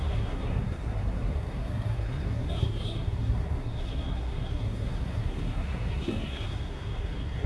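Street traffic: cars and motorbikes passing with a steady low rumble, and now and then faint high-pitched tones over it.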